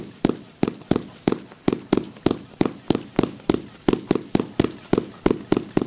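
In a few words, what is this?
fireworks cake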